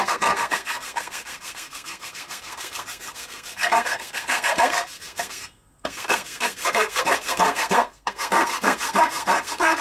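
Sandpaper rubbed quickly back and forth over the edge of a plastic cowl moulding, trimming it back for a better fit. The strokes are rapid and rasping, with a slight squeak, and stop briefly twice, about five and a half and seven and a half seconds in.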